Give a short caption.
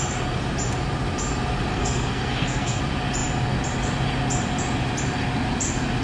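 Diesel commuter train pulling away along the track, a steady low rumble of the locomotive engine and rolling wheels with a faint steady tone above it.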